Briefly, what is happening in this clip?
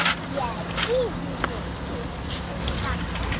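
Light clicks and knocks of a plastic toy combine harvester being handled, over a steady low hum.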